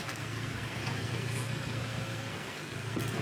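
2022 Toyota Tacoma pickup's engine running steadily at low revs as the truck crawls slowly over rocks, heard from outside. A light knock sounds near the end.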